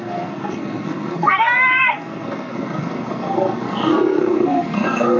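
A cat meowing once, a single drawn-out meow about one and a half seconds in that rises and then falls in pitch.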